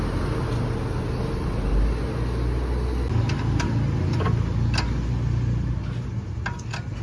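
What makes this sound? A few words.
car engine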